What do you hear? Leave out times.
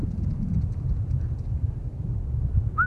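Wind buffeting the microphone.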